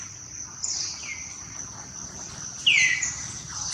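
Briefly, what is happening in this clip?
Forest ambience: a steady high insect drone.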